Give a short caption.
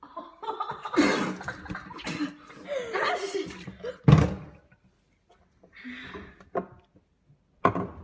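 Boys gagging, coughing and spluttering in irregular bursts, with groans of disgust, after chewing fish oil capsules.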